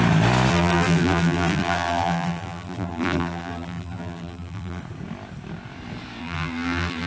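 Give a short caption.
Suzuki RM-Z250's single-cylinder four-stroke motocross engine revving hard and backing off again and again, its pitch climbing and falling as the rider accelerates and shuts off around the track.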